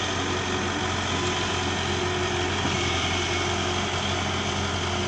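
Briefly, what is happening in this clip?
Heavy diesel engines running steadily: a JCB 140 Xtra crawler excavator working close by, with a tractor engine idling.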